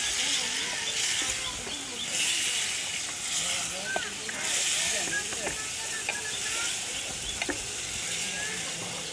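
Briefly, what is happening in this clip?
Prawns and spices sizzling in hot oil in an aluminium pot, steadily, while a spatula stirs them through the pan.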